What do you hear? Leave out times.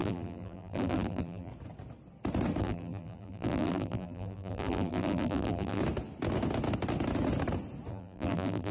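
Fireworks display: rapid volleys of bursting shells and crackling, packed tight together.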